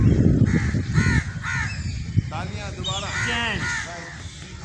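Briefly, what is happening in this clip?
Crows cawing repeatedly, over a steady low rumble.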